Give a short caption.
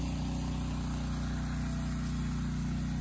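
Gasoline generator engine running steadily at an even speed, a constant low hum.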